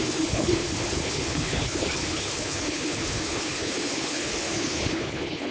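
Steady rush of a waterfall pouring into a pool: an even hiss of falling water that turns a little duller about five seconds in.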